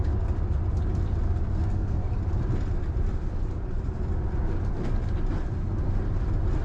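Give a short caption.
City bus driving, heard from inside: a steady low engine and drivetrain drone over road noise, with a few light clicks and rattles.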